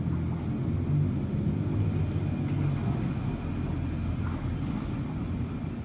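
A motor running steadily with a low hum, and a few faint ticks over it.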